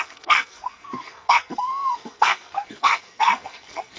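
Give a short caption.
Jack Russell terriers barking over and over in short, sharp barks.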